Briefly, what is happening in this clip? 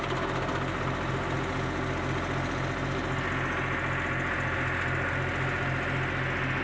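Tractor engine running steadily under load, driving a Maschio BC 160 flail mulcher through grass.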